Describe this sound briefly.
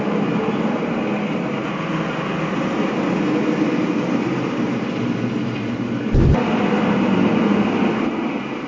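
Pintograph drawing machine running.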